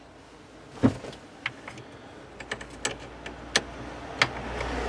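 Scattered sharp clicks and clacks of a clamp being handled and fitted onto a car battery terminal, about a second in and then several more a second apart, over a low hum that builds through the second half.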